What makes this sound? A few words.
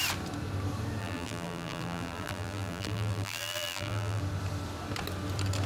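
power tool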